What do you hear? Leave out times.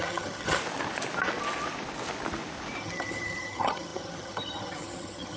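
Mountain bike coming down a rocky forest trail: scattered clicks and knocks of the tyres and frame over stones and roots.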